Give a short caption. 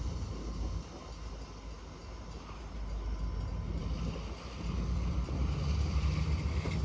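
Diesel-electric road-switcher locomotives idling with a steady low rumble and a few scattered knocks.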